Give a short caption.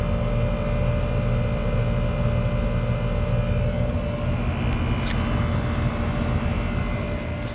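2003 Amana Prestige II outdoor air-conditioner condensing unit running: a steady low hum from the compressor and condenser fan.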